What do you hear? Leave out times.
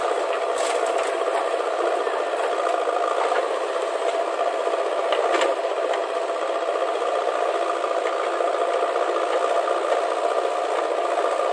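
Diesel engine of a JCB 3DX backhoe loader running steadily under load while it digs and loads soil, with the tractor running alongside.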